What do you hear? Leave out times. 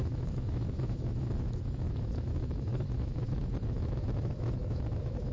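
Steady low rumble of riding along a wet road.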